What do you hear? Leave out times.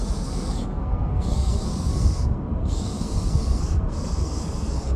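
Aerosol spray-paint can hissing as paint is sprayed onto a wall, in long bursts broken by short pauses, over a steady low rumble.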